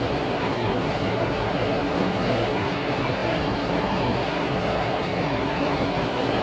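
Model freight cars rolling past on the track: a steady, even noise of metal wheels running on rail, with no pauses.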